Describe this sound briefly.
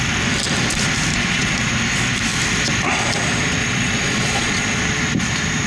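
Golf iron striking the ball on a chip shot.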